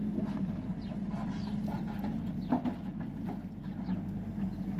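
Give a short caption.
Hidromek backhoe loader's diesel engine running steadily under hydraulic load while the backhoe digs a trench, with scattered knocks and clatters of the bucket and stones in the soil.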